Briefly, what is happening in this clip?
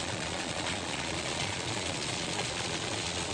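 Irrigation water rushing steadily over stones into a field ditch: a loud, even, unbroken rush.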